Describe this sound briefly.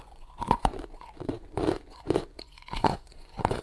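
Biting and chewing hard, chalky freezer frost chunks.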